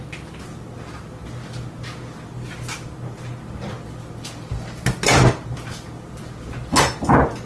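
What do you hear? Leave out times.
Kitchen handling noises: scattered knocks and clinks of dishes, pots and utensils.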